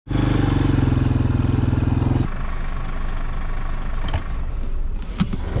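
A motor vehicle's engine running close by, its sound changing abruptly about two and a half seconds in to a lower, rougher running. A couple of sharp knocks come near the end.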